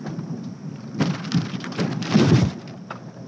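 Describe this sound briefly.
Rumbling noise inside a car as it sets off.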